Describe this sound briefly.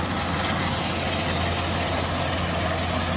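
Kubota DC-105X combine harvester's diesel engine and threshing machinery running steadily while it cuts rice, with a loud, even, deep hum.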